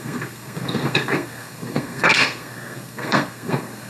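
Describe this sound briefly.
Toy train set pieces being handled and moved about on a wooden-track train table.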